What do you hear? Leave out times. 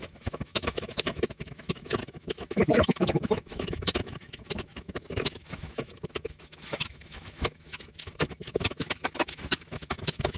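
Irregular metallic clicks and taps of a wrench loosening the nuts on a toilet's two floor bolts, with small handling knocks.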